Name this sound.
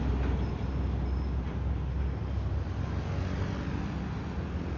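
truck engine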